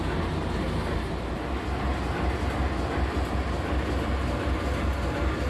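A train running steadily along the line: a deep, even rumble with the noise of wheels on the track, holding at one level throughout.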